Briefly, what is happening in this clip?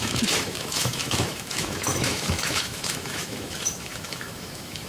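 A puppy chewing and rustling a Luna Bar snack-bar wrapper.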